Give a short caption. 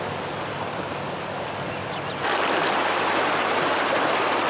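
Shallow river water running over rocks, a steady rush of water.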